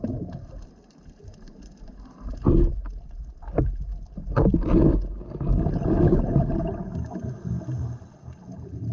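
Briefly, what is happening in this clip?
Underwater sound through a camera housing on a reef.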